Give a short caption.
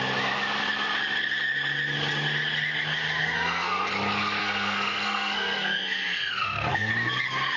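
Car spinning its rear tyres in a burnout, with a steady high tyre squeal over an engine held at high revs.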